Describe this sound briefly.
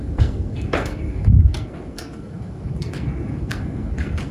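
Footsteps and scuffs on the floor of an empty wooden cabin.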